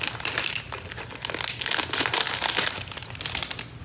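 Crinkly snack bag of cracker chips being handled and opened, with irregular crackling rustles.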